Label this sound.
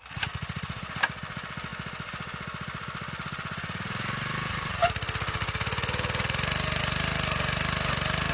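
tiller engine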